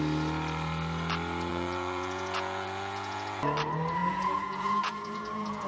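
Car engine running hard, its pitch sliding down and back up near the end, with a tyre squeal that comes in suddenly about three and a half seconds in, over a trap beat.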